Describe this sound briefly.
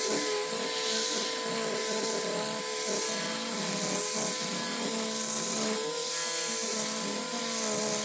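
Small handheld electric sander with a round disc pad running against a wooden block, its abrasive rubbing across the grain. The motor whine is steady and wavers slightly in pitch as the pressure changes.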